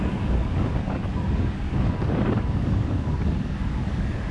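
Wind buffeting the microphone over the steady low rumble of a motor scooter and its tyres riding at speed.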